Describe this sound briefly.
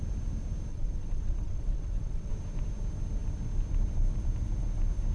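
Ford Mustang driving at a steady speed, heard from inside the cabin: a steady low engine and road rumble.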